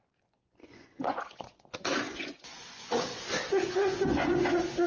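Running water, starting about two seconds in, with several sharp knocks and clatters.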